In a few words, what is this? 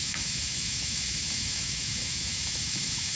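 campfire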